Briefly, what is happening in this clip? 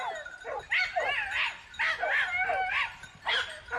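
A pack of hunting dogs barking and yelping excitedly, several at once.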